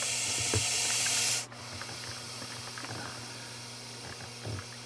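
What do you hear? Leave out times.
A snake hissing in an agitated, defensive mood.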